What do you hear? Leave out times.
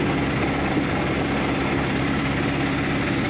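Mahindra Jeeto mini truck's engine running steadily under way, heard from inside the cab.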